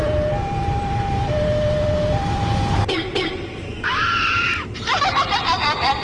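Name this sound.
siren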